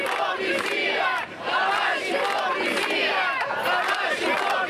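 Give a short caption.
A large crowd of demonstrators chanting a slogan together in Portuguese. It is loud and continuous, with many voices overlapping and short dips between the repeated phrases.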